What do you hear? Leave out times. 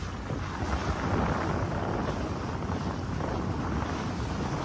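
Wind noise on the microphone of a moving boat, over a steady low hum and the wash of water.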